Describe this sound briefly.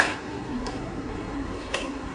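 Irregular light clicks and ticks of screws being tightened into the plastic motor cover of a Mondial 40 cm fan.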